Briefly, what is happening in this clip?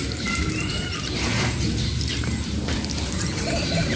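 Birds chirping now and then over outdoor background noise.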